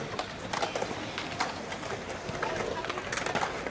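Skateboards rolling on smooth concrete, with a string of sharp clacks and knocks as boards strike the ground.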